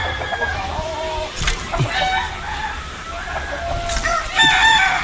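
Chickens clucking and a rooster crowing, the loudest crow starting about four and a half seconds in.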